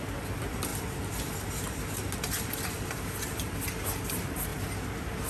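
Steady low background rumble with a scattered handful of light clicks from a metal spoon against plastic tubs and a clay mortar.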